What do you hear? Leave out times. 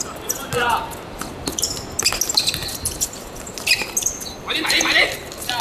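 Small-sided football match on a hard court: players' short shouts and calls come in bursts, over scattered sharp knocks of the ball being kicked.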